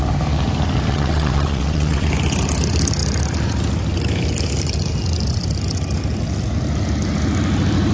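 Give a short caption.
A procession of cruiser and touring motorcycles passing one after another at parade speed, their engines running in a steady, loud low drone.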